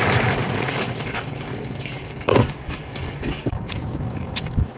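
Green curry simmering and bubbling in a pan, fading over the first two seconds. A single sharp knock about two and a half seconds in, then a few faint clicks.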